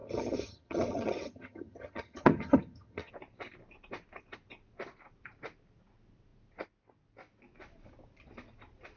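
A person eating from a soup bowl with chopsticks: two noisy slurps from the bowl, a sharp knock about two and a half seconds in, then many small clicks of chewing and chopsticks, with a brief pause in the middle.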